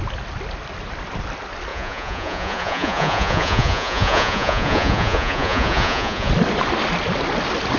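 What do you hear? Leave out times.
Kayak paddled through shallow, fast-moving river current: water rushing past the hull and the paddle blades splashing in with each stroke, with wind buffeting the microphone.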